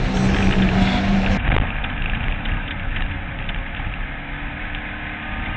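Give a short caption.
Off-road race buggy engine running steadily as the car goes by on the dirt track.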